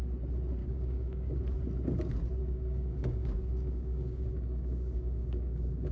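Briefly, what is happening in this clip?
A car driving on a city road: a steady low road-and-engine rumble with a faint hum.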